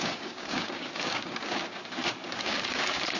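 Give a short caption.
Black plastic silage tube crinkling and crackling as a man treads chopped Sugar Graze down inside it to pack the silage tight. It makes a continuous, irregular rustle of many small crackles.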